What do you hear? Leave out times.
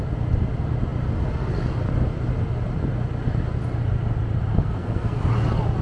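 A motorcycle riding along a city street: its engine running steadily under wind buffeting the microphone, with surrounding traffic.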